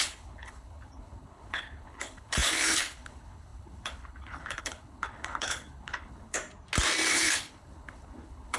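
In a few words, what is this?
cordless drill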